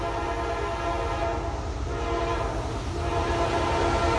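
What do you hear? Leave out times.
Norfolk Southern freight locomotive, a GE Tier 4 ET44AC, sounding its air horn in long blasts for a grade crossing as it approaches, steadily growing louder.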